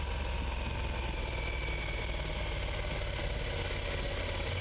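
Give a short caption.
Motorcycle engine under way, its pitch rising as it accelerates and dropping back at gear changes several times, over steady wind and road noise.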